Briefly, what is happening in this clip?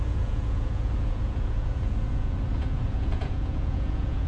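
Scania N230UD double-decker bus heard from the upper deck while under way: the five-cylinder diesel engine and drivetrain give a heavy low rumble with a humming tone that steps up and down in pitch several times as the bus changes speed. A few sharp rattles from the body and fittings come through now and then.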